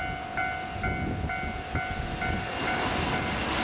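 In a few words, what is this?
freight train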